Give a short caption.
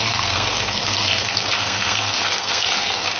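Chicken pieces in a cornflour-and-chilli coating deep-frying in hot oil: a steady, dense sizzle with fine crackling.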